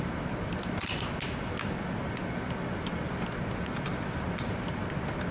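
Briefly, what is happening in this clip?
Dissection scissors snipping through the carapace of a narrow-clawed crayfish.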